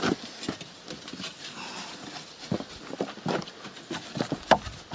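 Irregular footsteps and knocks on wooden deck boards, a dozen or so short knocks spread unevenly.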